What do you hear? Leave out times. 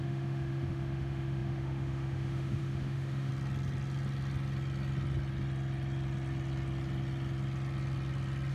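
Long-tail boat engine running at a steady cruising speed, a constant drone with no change in pitch.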